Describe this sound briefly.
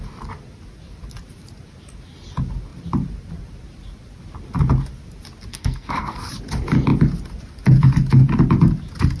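Handling noise from hands working a sock snowman on a cutting mat: irregular soft thumps, taps and fabric rubbing.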